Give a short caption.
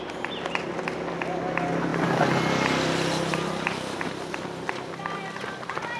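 Footfalls of many runners on the road, a quick uneven run of short ticks from running shoes.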